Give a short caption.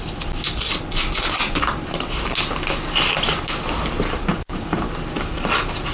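Scissors cutting kinesiology tape: a few faint snips and clicks.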